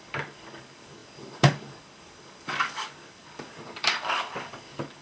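Plastic LEGO masonry profile bricks being handled and pressed onto a LEGO floor plate: a series of short light clicks and clatters, the sharpest about one and a half seconds in, with a brief rattle of plastic near the end.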